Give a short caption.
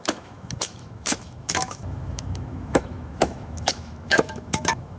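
TOPS Bushcrafter Kukuri 7 kukri chopping into the top of an upright hardwood board.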